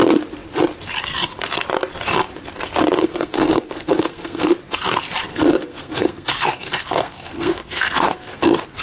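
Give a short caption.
Hard clear ice being bitten and chewed close to a clip-on microphone: a dense, irregular run of sharp cracks and crunches that continues throughout.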